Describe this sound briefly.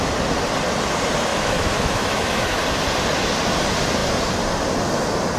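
Ocean surf breaking and washing up a sandy beach: a steady rush that swells a few times as waves run in, with wind rumbling on the microphone.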